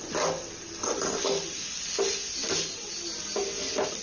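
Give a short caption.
Metal ladle scraping and knocking irregularly against a steel kadai as goat blood crumbles are stirred without pause, over a steady sizzle of frying in oil. The blood is being fried down until it turns dark and crumbly.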